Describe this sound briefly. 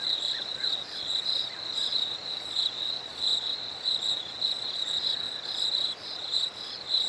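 Crickets chirping in a steady, fast pulsing trill, with a few faint short falling notes now and then.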